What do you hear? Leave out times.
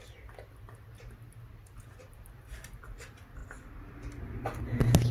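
Puppy gnawing on a chew bone held in a hand: faint scattered clicks of teeth on the bone.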